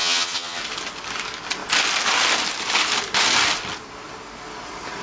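Masking paper and plastic sheeting crinkling as it is peeled off a freshly painted plastic car interior panel while the paint is still wet. There are two bursts of crackly rustling, the second ending about three and a half seconds in, followed by a quieter stretch.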